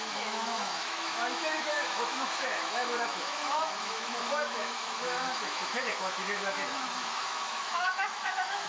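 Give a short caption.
Handheld hair dryer blowing steadily while a stylist blow-dries short hair, with a faint steady high whine in the airflow noise.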